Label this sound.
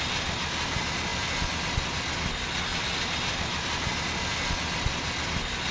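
water blaster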